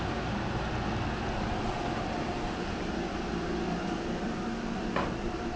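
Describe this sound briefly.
Commercial kitchen noise: gas burners and pots of broth boiling with a steady rushing hum, broken by a few sharp clinks of a metal ladle against the pots and earthenware bowls as soup is stirred and ladled.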